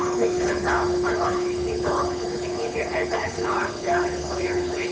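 Voices of people talking around an amusement park flat ride before it starts, over a steady machine hum and a low rumble from the ride's equipment.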